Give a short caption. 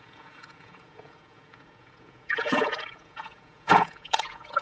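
A hand sloshing and scooping water and wet sand in a small water-filled hole, in irregular splashes with quiet gaps between them.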